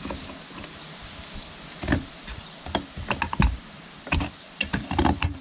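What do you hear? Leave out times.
Hand work on a two-stroke engine's aluminium crankcase: irregular metallic clinks, taps and knocks as the cover and parts are handled, fitted and set down on a wooden workbench.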